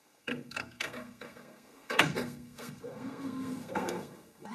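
Metal knocks and clicks as a laser head is set onto its magnetic quick-connect mount on the gantry, with the loudest clunk about two seconds in. A short wavering tone that glides up and down follows near the end.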